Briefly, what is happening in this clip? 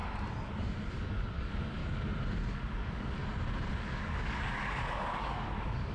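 Wind buffeting the microphone of a camera on a moving bicycle, a steady low rumble throughout.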